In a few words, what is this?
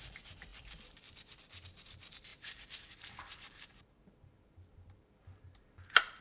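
running water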